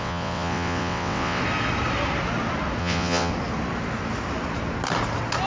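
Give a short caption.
Skateboard on a concrete ledge.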